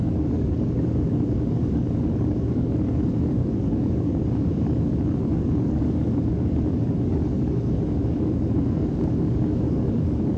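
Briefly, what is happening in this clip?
Steady cabin noise inside a Boeing 737-700 airliner, its CFM56-7B engines and airflow making a deep, even rumble that does not change.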